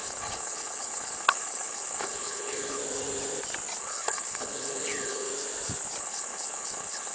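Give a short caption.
Steady high-pitched insect chorus with a fast pulsing shrill. It is broken by a few sharp clicks, while a low hum comes and goes.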